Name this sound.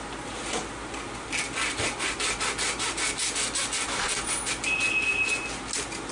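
bread knife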